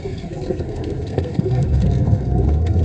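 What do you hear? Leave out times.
Scuba divers' breathing through their regulators heard underwater.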